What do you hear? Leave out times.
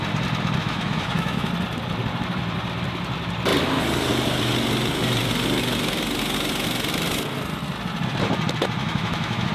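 Woodland Mills HM130 Max sawmill's engine running steadily.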